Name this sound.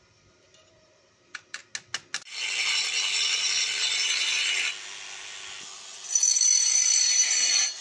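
angle grinder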